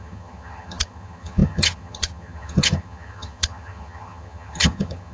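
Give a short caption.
Computer keyboard keys and mouse buttons clicking, about a dozen sharp clicks spaced irregularly, a few of them in quick pairs.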